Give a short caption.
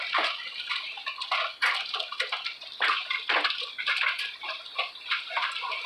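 Hailstorm.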